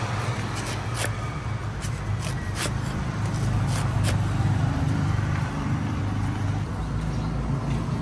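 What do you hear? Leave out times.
Cleaver blade chopping and shaving the husk of a young coconut on a wooden chopping stump.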